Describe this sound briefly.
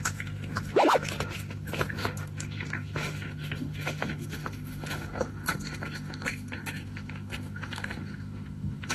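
Tabby-and-white cat eating wet cat food mixed with dry kibble from a plate: a steady run of small wet chewing and crunching clicks.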